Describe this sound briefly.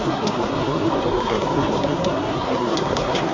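Batata vadas deep-frying in a large kadhai of hot oil: a loud, steady sizzle full of fine crackles.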